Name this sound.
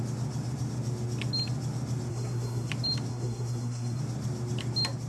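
keypad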